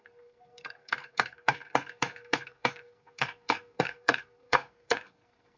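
Small hammer tapping quickly, about fourteen sharp blows with a short break midway, fastening the leg of a wire sculpture armature to a wooden base.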